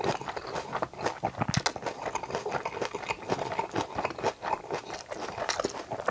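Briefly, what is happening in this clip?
A person eating close to the microphone, chewing and crunching fresh napa-cabbage kimchi and boiled pork, with many quick wet mouth clicks.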